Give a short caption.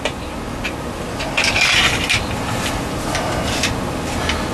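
Glock 17 Gen 4 9mm pistol being reassembled and handled with its new recoil spring fitted: a series of sharp metallic clicks and clacks of the slide and frame.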